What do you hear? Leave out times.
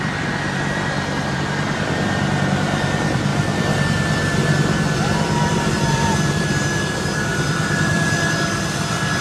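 Turbofan engines of a U.S. Air Force C-17 Globemaster III taxiing close by: a loud, steady jet roar with a whine that slowly rises and falls in pitch.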